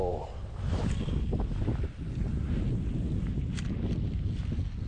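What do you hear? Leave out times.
Gusts of wind buffeting the microphone.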